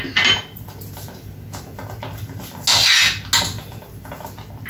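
A few short scrapes or clatters of kitchen utensils. Two come close together at the start, and the loudest comes about three seconds in.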